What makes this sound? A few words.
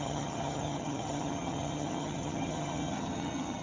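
washing machine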